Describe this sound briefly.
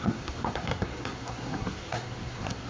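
Hands handling a stretched canvas on a wooden table: scattered light clicks and taps.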